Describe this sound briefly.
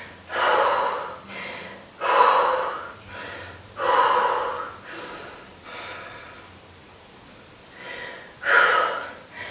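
A woman breathing hard, out of breath from a set of weighted lunges.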